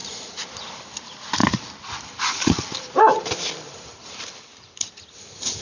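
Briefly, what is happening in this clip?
White non-woven frost-protection fleece rustling as it is unwound from a shrub.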